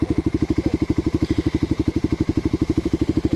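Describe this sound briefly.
Single-cylinder dual-sport motorcycle engine idling steadily with an even pulse.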